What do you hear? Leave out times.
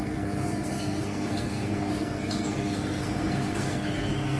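Aquarium filter running: water trickling and dripping over a steady hum, with faint small ticks.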